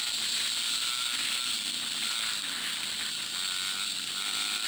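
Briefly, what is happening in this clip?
Dirt bike engines running along a trail, the pitch rising and falling as the throttle opens and closes, under a steady hiss.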